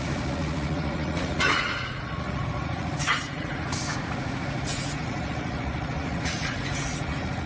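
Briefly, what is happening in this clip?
Ingot-stacking industrial robot with a pneumatic gripper at work: a steady machine hum, a few metal clanks as alloy ingots are gripped and set down.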